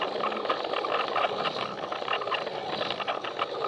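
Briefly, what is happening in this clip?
Battery-powered Plarail toy train running on plastic track, heard from on board.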